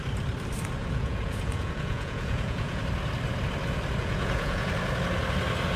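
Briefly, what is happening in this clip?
A light truck's engine running as it drives by, a steady low rumble that grows slowly louder as the truck approaches.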